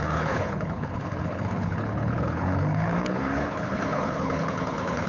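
Classic two-stroke Vespa scooter engines running as the scooters ride over cobblestones, the engine pitch rising as one is throttled up about two and a half seconds in. Near the end a scooter passes close by, its rapid, even exhaust firing coming through clearly.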